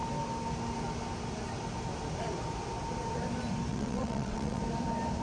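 Inside a moving electric commuter train car: the steady running noise of the train on the rails, with a constant high tone running through it.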